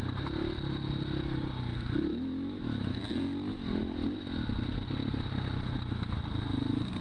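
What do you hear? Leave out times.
Dirt bike engine running close by under a rider, its pitch rising and falling as the throttle is opened and eased off over rough, muddy ground.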